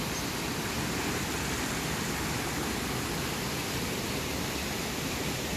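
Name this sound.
waterfall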